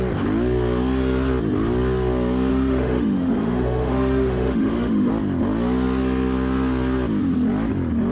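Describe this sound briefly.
Can-Am Renegade XMR ATV engine riding hard through a mud field. It starts as a rough, noisy rush with the pitch swinging up and down.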